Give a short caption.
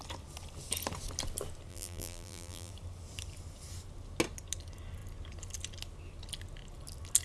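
Close-up chewing and slurping of spaghetti, with scattered clicks of forks against plates.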